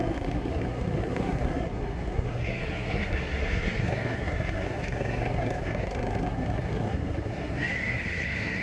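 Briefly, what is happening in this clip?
Rental go-kart engine heard onboard, running hard with its note slowly rising and falling as the kart speeds up and slows through the lap.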